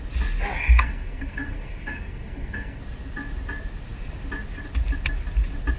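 Scuffs, rustling and a few sharp knocks of someone getting up and moving about in loose dry dirt and grass, with a shovel knocking near the end. Under it a faint high tick repeats about every half second.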